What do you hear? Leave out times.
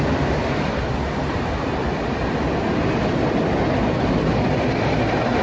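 Mumbai suburban electric local train (EMU) on the platform track.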